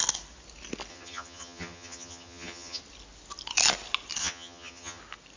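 A person biting and chewing crunchy cheese-seasoned popcorn: a sharp crunch just after the start, smaller crunches through the middle, and another loud run of crunches about three and a half seconds in.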